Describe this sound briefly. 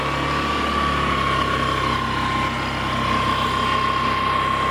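Honda Activa 6G scooter's 110 cc single-cylinder four-stroke engine revved on the centre stand with the rear wheel spinning. There are two short revs.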